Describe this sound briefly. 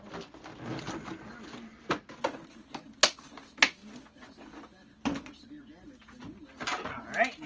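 Irregular clicks, taps and knocks of hand work on a plastic windshield washer reservoir being handled and fitted into place in the engine bay.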